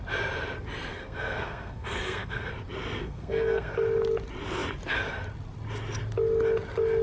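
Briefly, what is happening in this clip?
British telephone ringback tone through a mobile phone.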